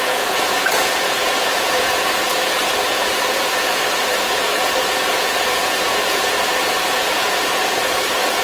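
Steady workshop background hiss with a faint hum, and a single sharp click about half a second in.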